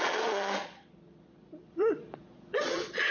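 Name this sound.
nose blowing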